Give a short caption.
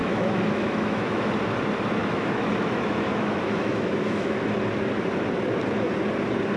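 Mack refuse truck's engine clutch fan engaged: a loud, steady rush of air over the idling engine's low hum, likened to a jet engine taking off.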